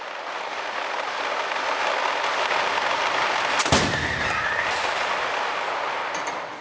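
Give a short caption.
Side-impact crash test on a Volvo V90 Cross Country at 50 km/h: a rushing noise of the barrier trolley running in swells up.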